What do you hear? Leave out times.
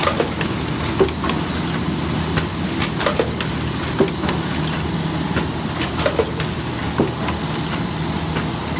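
Puzzle-box laminating machine running as it glues printed top sheets onto box tops. It makes a steady mechanical hum with frequent sharp clacks.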